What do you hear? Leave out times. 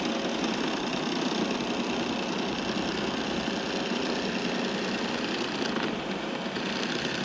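Lidar-topped robot vacuum cleaner running, its fan and brushes making a steady, even whir as it drives around and backs onto its charging dock.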